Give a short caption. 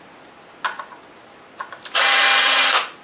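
Scattered clicks and knocks of small laptop parts being handled.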